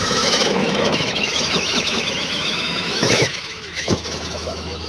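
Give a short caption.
Scale RC monster truck's motor and drivetrain whining high, swelling and fading as the throttle is worked, with its tyres on loose dirt. A few sharp knocks are heard as it hits and lands off the ramps.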